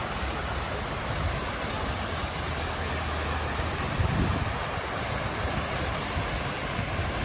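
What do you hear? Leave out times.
Steady rushing hiss of fountain jets spraying and splashing into a pool.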